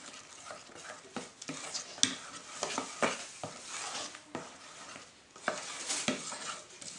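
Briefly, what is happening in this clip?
A steel spoon stirring thick cake batter in a steel pot, with soft scraping.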